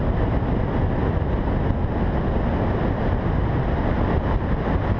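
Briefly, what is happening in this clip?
Steady rush of wind and road noise picked up by a camera on a car's roof at track speed, heaviest in the low end.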